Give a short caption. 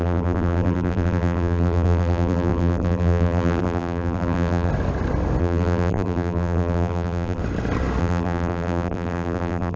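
A paramotor trike's two-stroke Vittorazi Moster engine and propeller run through a steady rush of wind on the microphone as the trike comes in low, touches down and rolls across grass.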